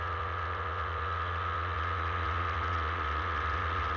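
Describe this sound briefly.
Paramotor engine and propeller running steadily at a constant throttle in flight.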